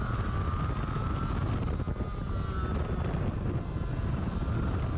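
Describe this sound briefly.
Yamaha R6 sport bike's inline-four engine at speed on track, its pitch rising and falling as the throttle is opened and closed through corners, with heavy wind rush on the microphone.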